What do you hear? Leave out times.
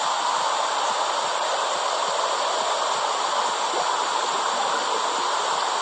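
Steady whooshing womb-sound noise, an even hiss with no beat or rhythm, of the kind played to soothe crying and colicky babies.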